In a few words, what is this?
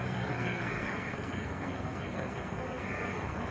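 motorboat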